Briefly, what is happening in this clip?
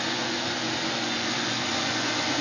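Bridgeport BRJ milling machine cutting a circle in a metal plate under CNC control.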